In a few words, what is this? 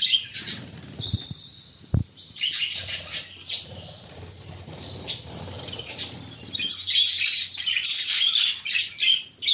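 budgie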